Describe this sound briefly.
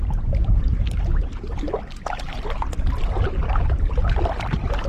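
Wind buffeting the microphone, with small waves lapping at a rocky shore.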